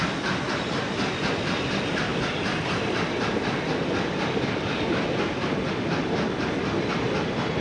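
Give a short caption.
South Australian Railways 520-class 4-8-4 steam locomotive working hard past at close range, its exhaust beating in a fast rhythm.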